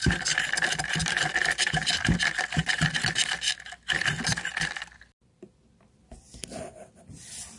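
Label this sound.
packaging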